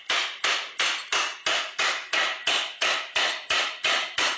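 A hammer striking metal in a steady run of blows, about three a second, each with a short ring. The blows drive the Ford Model T differential out of its rear axle housing.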